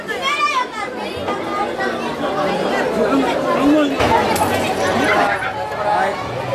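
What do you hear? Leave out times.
Chatter of many adults and children talking at once, none of it clearly heard as words.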